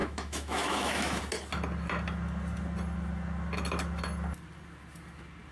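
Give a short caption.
Metal parts of a workshop build clanking and knocking in a few separate strokes.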